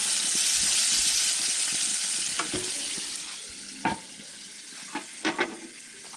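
Roach and rudd sizzling steadily as they shallow-fry in a pan of oil, with the clink of metal tongs. About halfway the sizzle grows fainter, and a few sharp knocks follow, the loudest about five seconds in, as the grill lid is shut and the tongs are set on it.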